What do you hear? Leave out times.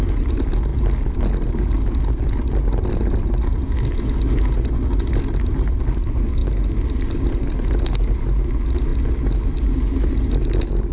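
Wind buffeting the microphone of a camera carried by a cyclist riding a gravel road: a loud, steady rumble, with the crunch and rattle of bicycle tyres over loose stones giving frequent small clicks.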